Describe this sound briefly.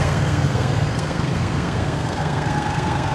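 Steady noise of road traffic: a motor vehicle engine running close by over a broad hiss, swelling a little and easing back.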